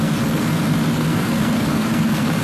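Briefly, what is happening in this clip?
Hammer blows on a glowing Damascus steel billet on the anvil as it is forged, each with a short ringing note.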